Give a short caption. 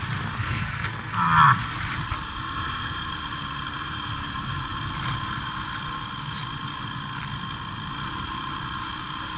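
Ski-Doo snowmobile engine idling steadily at an unchanging pitch.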